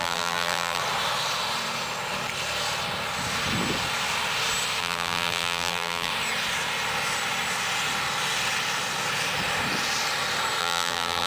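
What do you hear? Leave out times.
New Holland 2025 self-propelled forage harvester running under load while picking up and chopping grass windrows for silage: a loud, steady mechanical drone with high whining tones from the engine and chopping drum.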